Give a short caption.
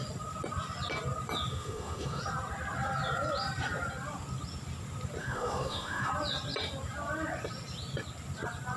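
Mostly quiet, with a few faint sharp clicks of a young squirrel gnawing food held on a hand. Faint bird chirps sound behind it.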